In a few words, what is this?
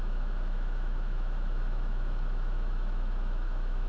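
bus engine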